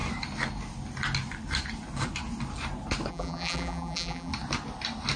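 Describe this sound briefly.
Small plastic toy doll and its plastic stand handled on a wooden tabletop: scattered light clicks and taps.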